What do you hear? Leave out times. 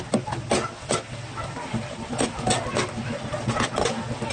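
Metal spoon stirring a sauce and vegetables in a frying pan, clinking and scraping against the pan in irregular sharp clicks.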